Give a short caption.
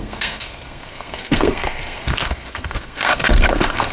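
Clear plastic blister packaging being cut open and pulled apart by hand.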